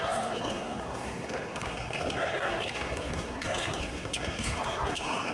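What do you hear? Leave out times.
Badminton rackets striking shuttlecocks in a large sports hall: sharp, frequent hits from the rally and from neighbouring courts. Players' voices and short shouts rise above them a few times.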